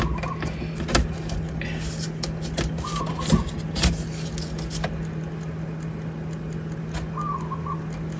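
A few sharp plastic clicks and knocks in the first half from handling the electrical connector of a transmission input turbine shaft speed sensor, over a steady low hum. A short high whistled chirp comes three times, a few seconds apart.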